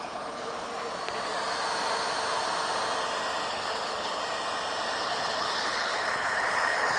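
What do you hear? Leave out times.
Corded electric hand drill running steadily, its long bit boring into the trunk of a palm, with a held whine.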